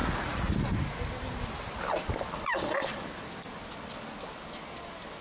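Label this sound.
alpaca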